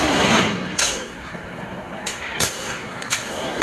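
Two sharp .22 rimfire rifle shots from a CZ 457 LRP bolt-action, one at the start and one near the end, each crack followed by an echo under the range's roof. Lighter clicks and knocks come between the shots.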